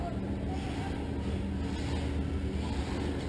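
Stock Traxxas Slash electric RC trucks running around an indoor dirt track, heard as a steady, even mix of motor and tyre noise in a large hall, with a low steady hum underneath.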